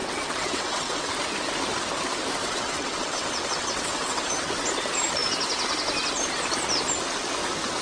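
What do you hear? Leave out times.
Running water with a steady, even rush.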